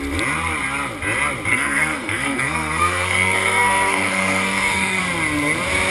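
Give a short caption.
Kawasaki X2 stand-up jet ski's two-stroke engine running under way, close to the microphone, its pitch swinging up and down repeatedly as the throttle is worked.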